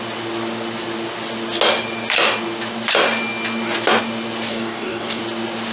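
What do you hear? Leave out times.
Sharp metallic knocks and clinks, about fifteen, scattered irregularly and some in quick pairs: a hammer tapping on a Polaris Sportsman 500 transmission case to bring it into line with its bolt holes.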